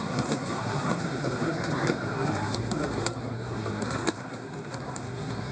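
Safari truck driving, heard from inside the passenger cabin: a steady rumble of engine and road noise with frequent sharp clicks and rattles, a little quieter from about four seconds in.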